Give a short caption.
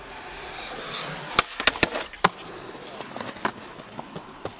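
Skateboard wheels rolling on rough asphalt.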